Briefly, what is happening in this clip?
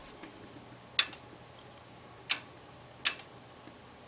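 Elecraft K3 transceiver's relays clicking as it switches bands.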